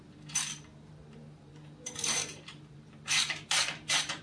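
Socket ratchet clicking in short bursts as its handle is swung back while tightening a bolt: one burst about half a second in, a longer one around two seconds in, then four quick bursts near the end.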